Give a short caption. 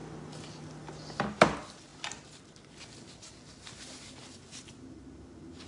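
Cloth wiping and rubbing over the plastic body of a Pyle megaphone in gloved hands, a run of soft rustling strokes with a few handling knocks.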